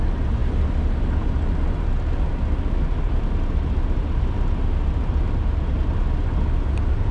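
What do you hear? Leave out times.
Steady low rumble of road and engine noise inside a moving taxi's cabin, with no sudden events standing out.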